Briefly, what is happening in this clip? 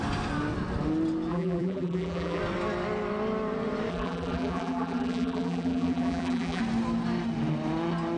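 Several autograss racing cars' engines revving hard on a dirt track, overlapping tones climbing in pitch and dropping back as the drivers accelerate, change gear and lift off.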